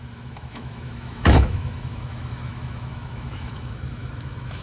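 A vehicle door shuts once with a loud thud about one and a half seconds in, over the steady low hum of an idling vehicle engine.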